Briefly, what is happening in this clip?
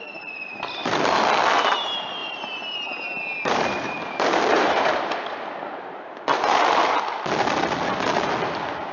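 Aerial fireworks display.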